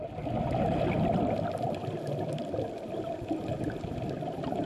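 Muffled underwater sound picked up through a camera housing: a steady rush of water noise with faint scattered clicks, close to a scuba diver.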